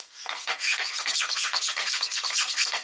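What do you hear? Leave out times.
A hand tool works a pine board held in a bench vise, in rapid scratchy strokes.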